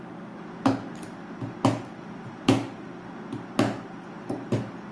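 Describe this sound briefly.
Kitchen knife chopping down onto a plastic cutting board while cutting up crocodile fish, with its spiny fins and skin. Many sharp knocks come in irregular bursts with a few short pauses, over a steady background hum.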